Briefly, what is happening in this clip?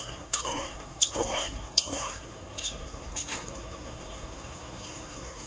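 A spoon and spatula scraping and clicking against a nonstick pot while chicken and mushrooms are stirred in sauce, in quick irregular strokes.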